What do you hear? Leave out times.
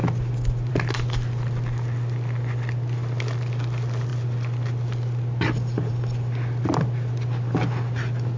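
Hands crushing and crumbling blocks of reformed gym chalk.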